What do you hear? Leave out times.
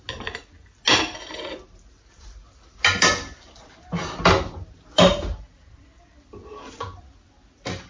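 A plastic spoon scraping and knocking against a pan and a glass blender jar as fried chiles are scooped into the blender. It comes as a string of separate clatters and scrapes.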